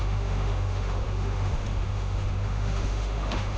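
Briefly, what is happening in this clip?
A small fishing boat under way at trolling speed: its engine drones steadily with a constant hum, and water and wind rush past.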